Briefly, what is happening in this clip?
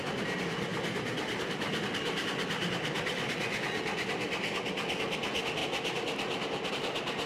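Steam locomotive whistle blowing three long blasts in close succession over the noise of the train, which grows louder as it comes on. After the whistle the train's running noise continues, steady and loud.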